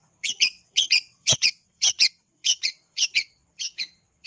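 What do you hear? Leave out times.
Long-tailed shrike calling harshly: rapid, clustered chattering notes.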